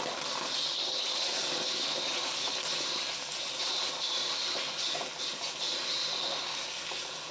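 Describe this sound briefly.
Beaten eggs sizzling in hot oil in a wok, with occasional clicks and scrapes of chopsticks stirring them against the metal.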